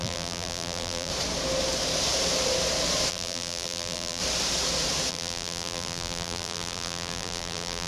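Steady hiss of background noise with no distinct events, a little louder for a few seconds in the middle.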